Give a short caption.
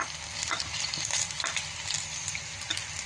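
Split green chillies and garlic frying in sesame oil in a clay pot: a faint steady sizzle with irregular sharp crackles and pops from the hot oil, as crushed mustard is added.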